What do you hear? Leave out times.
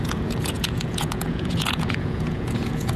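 Plastic food packaging crackling and clicking as it is handled, in irregular sharp snaps, over a steady low hum.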